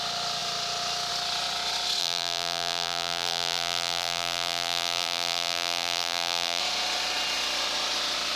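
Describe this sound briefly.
Walk-behind two-wheel tractor with a front rotary mower deck running steadily under load while mowing tall weeds and grass.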